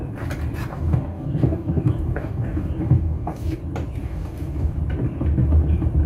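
Wooden spoon folding thick fruitcake batter in a plastic mixing bowl: soft scrapes and light knocks at an uneven pace, over a low rumble that grows louder near the end.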